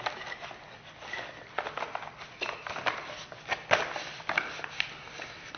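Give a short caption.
Hand-work handling noises: irregular clicks, scrapes and rustling.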